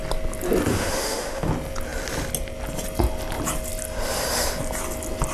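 Close-miked eating sounds: chewing and lip-smacking on soft khichuri, with fingers mashing rice on steel plates, made up of many small wet clicks. A faint steady hum runs underneath.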